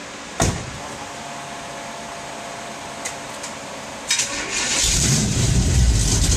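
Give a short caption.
Supercharged small-block Chevy V8 in a pro-street Nova cold-starting: after a single knock.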